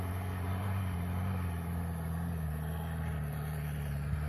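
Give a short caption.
Opel SUV engine running hard at steady, high revs as it ploughs and slides through deep snow.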